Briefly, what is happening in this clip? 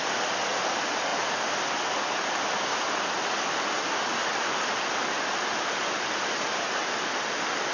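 The Horcones River rushing over boulders and small waterfalls: a steady, unbroken rush of water.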